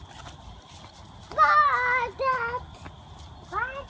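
A young child's high-pitched wordless voice: two short calls about one and a half seconds in, then another rising call starting near the end.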